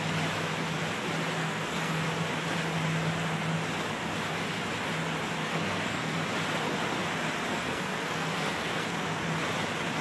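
Motorboat under way at steady speed: the engine's steady low drone beneath a loud, even rush of churning wake water.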